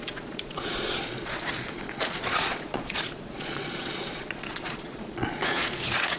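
Knife cutting through a smoked brisket: several rasping sawing strokes, with a few light knocks between them.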